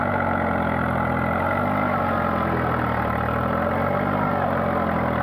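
Swaraj tractor's diesel engine running steadily, the tractor bogged in mud, its pitch wavering slightly about two seconds in.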